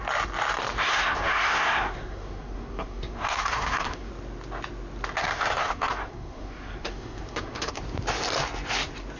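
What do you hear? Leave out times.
Blue packing tape being slit with a craft knife and pulled off a foam-packed box: irregular tearing, scraping and crinkling in bursts.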